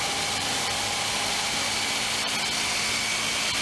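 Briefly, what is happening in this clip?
Honda ST1100 motorcycle riding at a steady speed, heard from a camera mounted low beside the front wheel: constant wind rush and road noise with a steady engine hum.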